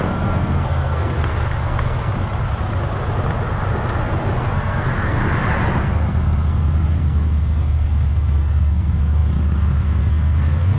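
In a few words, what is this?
car engine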